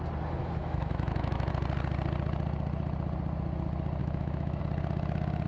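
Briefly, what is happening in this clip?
Harley-Davidson Sportster 883's air-cooled V-twin running as the bike is ridden, its exhaust note heard from the rider's seat.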